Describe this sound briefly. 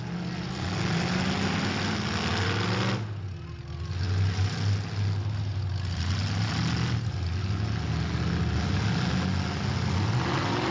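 Several V8 demolition-derby cars' engines running loud and revving, rising and falling in pitch as the cars drive around the arena.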